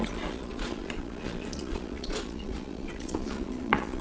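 Close-miked chewing and lip smacking from someone eating smoked mackerel: an irregular string of soft, wet clicks.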